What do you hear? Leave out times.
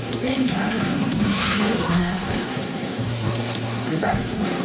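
Diced pancetta frying in a stainless steel pan.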